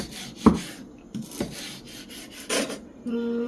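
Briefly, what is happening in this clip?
Kitchen utensils scraping and knocking against dishes during food preparation, in a handful of separate strokes.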